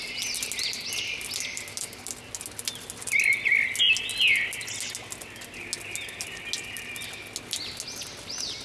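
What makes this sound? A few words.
songbird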